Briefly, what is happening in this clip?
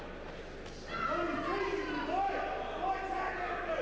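Men's voices calling out, indistinct and echoing in a large hall.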